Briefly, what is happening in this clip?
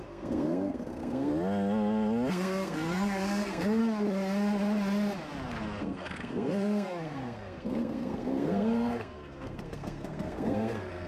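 Dirt bike engine revving while ridden, its pitch climbing and dropping again and again with the throttle.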